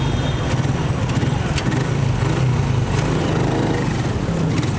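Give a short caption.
Rusi motorcycle engine of a tricycle running steadily while riding slowly in city traffic, heard from the sidecar, with street noise around it.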